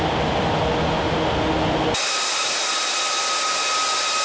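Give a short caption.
Wall of Wind test fans (twelve 700-horsepower fans) driving hurricane-force wind of about 95 to 105 mph: a steady roar with a low fan hum.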